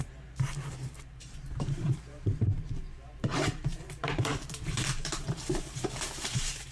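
Cardboard trading card box knocking and sliding as it is taken off a stack of boxes, then its plastic shrink wrap crinkling and tearing as it is ripped open in the second half.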